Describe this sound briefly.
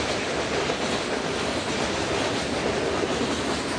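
Freight cars of a long mixed train rolling steadily past: steel wheels rumbling and clicking on the rails, with a faint squeal now and then.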